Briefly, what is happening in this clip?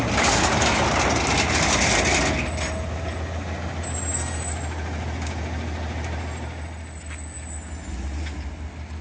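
Garbage truck's engine running.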